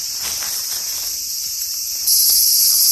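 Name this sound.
insects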